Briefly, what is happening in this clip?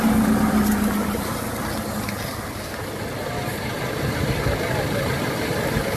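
Nissan 4x4 engines running on a dirt trail.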